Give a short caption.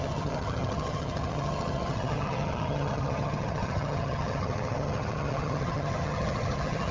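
Single-cylinder diesel engine of a two-wheeled power tiller running steadily under load as it tills wet paddy mud, a rapid, even chugging that stays at one speed throughout.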